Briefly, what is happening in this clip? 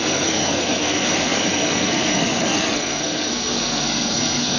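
Cocoa processing machines running, in three takes.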